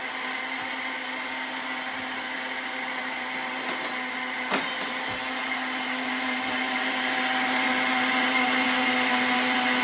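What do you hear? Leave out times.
Countertop electric blender running steadily, its motor blending oats and banana with water into a frothy drink.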